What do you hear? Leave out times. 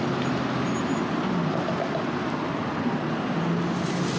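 Steady street traffic noise from cars on the road.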